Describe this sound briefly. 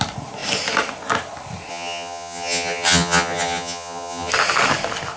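Plastic Lego pieces being pressed and snapped onto a small build, with a scatter of small clicks.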